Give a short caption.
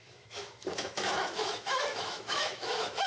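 Hacksaw with a waxed blade cutting into a moulded fibreglass model-aircraft wing: quick back-and-forth rasping strokes.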